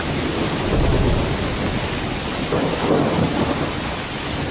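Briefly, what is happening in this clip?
Steady heavy rain with thunder rumbling again and again.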